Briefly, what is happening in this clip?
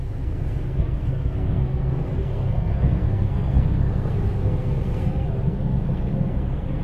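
SM42 diesel shunting locomotive passing close by.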